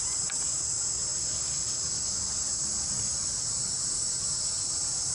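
Steady, high-pitched drone of a chorus of insects, unbroken throughout, with a single sharp click about half a second in.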